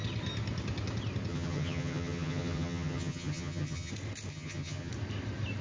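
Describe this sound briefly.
Mahindra Arjun 605 DI tractor's turbocharged diesel engine idling steadily, with an even low throb.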